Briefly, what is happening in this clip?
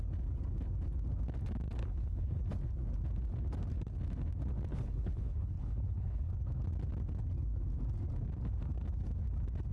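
Car engine and tyre noise heard from inside the cabin while driving, a steady heavy low rumble.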